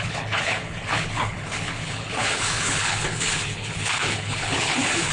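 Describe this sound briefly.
Irregular scraping, rubbing and knocking as shower enclosure parts are handled and fitted, over a steady low hum.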